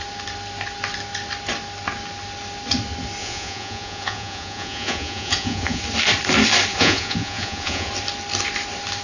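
Small screwdriver clicking and scraping on the screws and wooden end plate of an antique English concertina as the end is screwed back on. A louder cluster of handling clatter comes about six and a half seconds in, over a faint steady hum.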